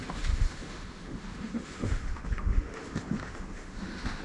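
Wind gusting on the microphone in low, uneven rumbles, with faint sounds of water against the shore.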